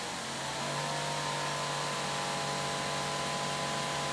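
Greenworks Pro 3000 PSI electric pressure washer, with its brushless induction motor and pump, running under load with water spraying from the nozzle: a steady hiss over a constant hum. The hum shifts pitch about a second in, then runs steady.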